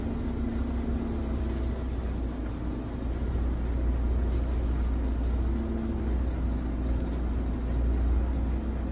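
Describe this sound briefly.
Truck's engine running with a steady low rumble, heard from inside the cab while the truck is driven and steered.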